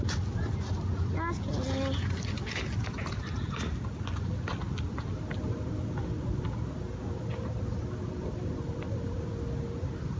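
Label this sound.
ambience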